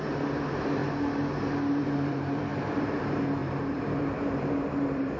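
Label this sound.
freight train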